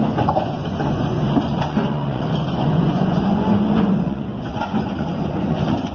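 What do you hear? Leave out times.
Crane Carrier (CCC) automated side-loader garbage truck's engine running and speeding up now and then as its hydraulic arm lifts and empties curbside carts.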